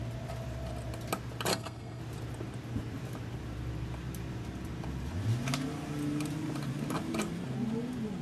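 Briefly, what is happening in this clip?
Scattered light metallic clicks and taps.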